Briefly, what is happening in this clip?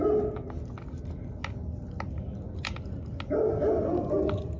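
A Rottweiler puppy chewing raw meat from a bowl, with a string of sharp clicks and crunches.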